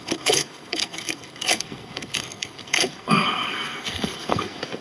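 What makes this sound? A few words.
knife scraping wood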